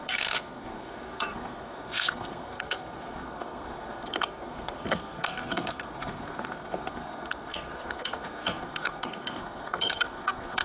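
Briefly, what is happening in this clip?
Irregular clicks and knocks as the cast-iron hand-crank attachment of an antique sewing machine and its wooden base are handled: metal parts clicking and wood tapping.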